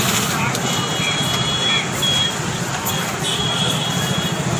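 Busy street ambience heard from above: steady traffic noise with a murmur of crowd voices, and short high-pitched beeps sounding again and again. A brief noisy burst about a third of half a second in is the loudest moment.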